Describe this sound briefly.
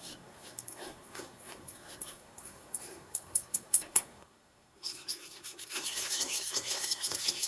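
A wire whisk beating cocoa into liquid in a stainless steel saucepan.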